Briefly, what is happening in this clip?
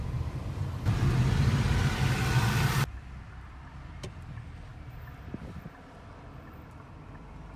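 Road and engine noise inside a moving car's cabin.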